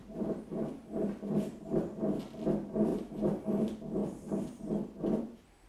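Volumetric air meter (Roll-a-Meter) rocked quickly back and forth on its side, the fresh concrete, water and alcohol inside sliding and sloshing in a steady rhythm of about three swishes a second. It stops about five seconds in.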